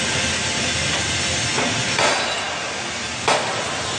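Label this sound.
hammer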